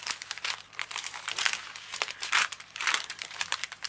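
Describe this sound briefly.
Clear plastic bags and sheeting, the packets of diamond painting drills and the canvas cover, crinkling and rustling as they are handled, with short pauses.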